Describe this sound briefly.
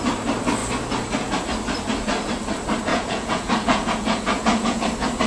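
Steam locomotive pulling a passenger train away, its exhaust beats coming in a steady quick rhythm with hissing steam, slowly fading as the train draws off.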